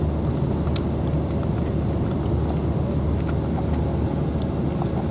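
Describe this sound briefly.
Two cats eating dry cat food, crunching the kibble in irregular sharp clicks over a steady low background rumble.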